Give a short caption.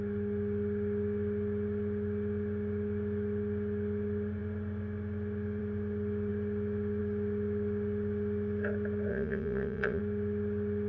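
A rollback tow truck's engine running steadily at an unchanging speed, with a few short clanks and knocks now and then.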